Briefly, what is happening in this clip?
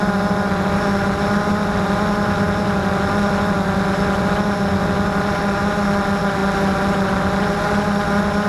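Small drone's electric motors and propellers whining steadily as it hovers, heard from its onboard camera.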